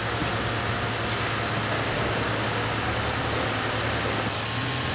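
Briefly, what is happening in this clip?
A large engine of heavy equipment running steadily at a constant low hum, with a few light metallic clicks.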